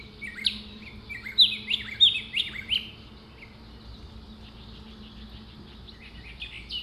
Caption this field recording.
Bird calls, Frogs sound, at the Hostel